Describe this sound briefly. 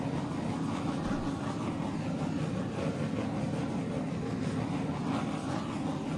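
Handheld gas torch flame hissing steadily as it is played over wet poured acrylic paint to pop air bubbles.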